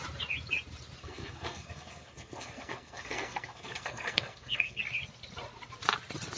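A small bird chirping briefly, two short clusters of high chirps, over scattered clicks and rustles.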